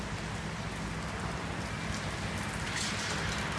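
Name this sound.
excavator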